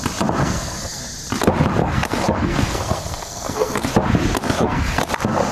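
Paintball markers firing single shots and short quick strings of shots, as sharp, irregular pops.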